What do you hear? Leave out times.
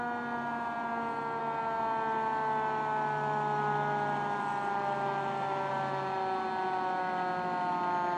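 Fire engine siren sounding continuously, its pitch falling slowly and steadily, with the truck's engine rumbling underneath.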